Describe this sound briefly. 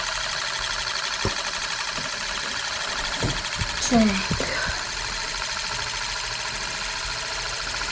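Euler disk, a heavy metal disc, rolling and spinning on its curved mirrored base: a steady whirring rattle that slowly fades, with a few faint knocks.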